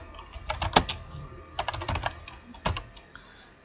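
Computer keyboard being typed on: scattered keystroke clicks in short irregular runs.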